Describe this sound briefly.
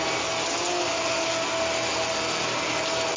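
Upright vacuum cleaner running on carpet, its motor giving a steady whine, with a lower tone that wavers as it is pushed back and forth.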